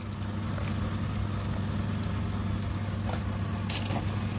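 Coconut milk pouring in a thin stream into a pan of fried mushrooms, carrot and onion simmering in a little broth, over a steady low hum. A few light clicks and a short clack near the end.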